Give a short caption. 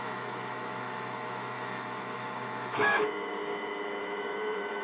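LulzBot Mini 3D printer's stepper motors whining steadily as the print head travels over the bed, extruding a thin priming line of filament.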